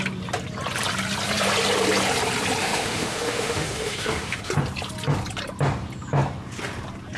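Water splashing and streaming as cut taro stalks are scooped from a basin of water in an aluminium colander and drained over it. This is followed by several sharp separate knocks as the colander is handled against the metal basin in the second half.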